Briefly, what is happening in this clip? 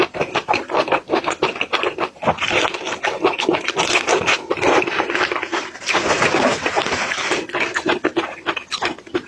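Close-miked eating sounds of shrimp coated in fish roe: wet chewing, sucking and smacking, with a dense run of small crackling clicks.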